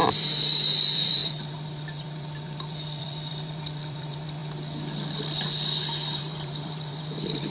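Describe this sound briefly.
Underwater sound of scuba diving.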